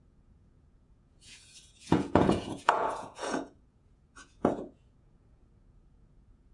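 A 2017–2018 Kia Forte halogen headlight projector being turned over and set down on a wooden workbench: a cluster of clinks and knocks for about two seconds, then two short knocks.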